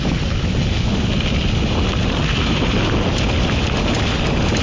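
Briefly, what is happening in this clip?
Wind buffeting the camera microphone as a mountain bike rides fast along a dirt road, with the tyres rumbling over the dirt.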